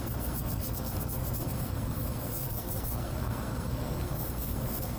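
Watercolor brush stroking wet paint across paper, faint short scratchy strokes in a few brief runs, over a low steady background hum.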